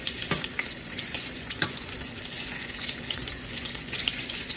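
Sausage links frying in oil in a stainless steel skillet: a steady sizzle with scattered crackling pops.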